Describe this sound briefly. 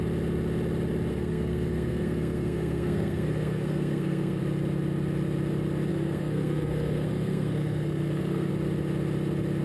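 Harvard II's Pratt & Whitney R-1340 Wasp nine-cylinder radial engine and propeller running steadily at climb power, heard from inside the cockpit.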